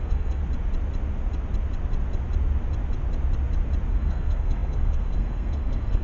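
Steady low rumble with faint, evenly spaced ticking, about three to four ticks a second.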